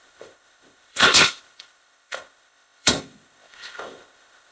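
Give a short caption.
Pneumatic nail gun firing, fastening wooden ribbands to the boat molds: a few sharp shots.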